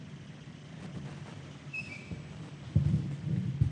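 Footsteps and handling noise as a man walks across a stage to a panel table and reaches a chair. There is a short squeak about two seconds in and a few louder thumps about three seconds in and near the end.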